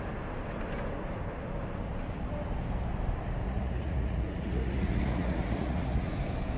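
Low, steady rumble of a distant freight train of container wagons running away along the track, mixed with wind noise on the microphone.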